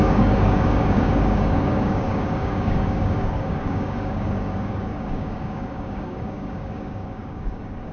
QuaiB de la Gare, Grenoble, France - Sur le quai
En attendant le train qui a du retard, beaucoup de monde sur le quai.